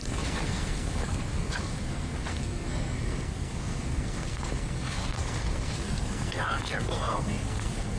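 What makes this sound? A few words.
whispering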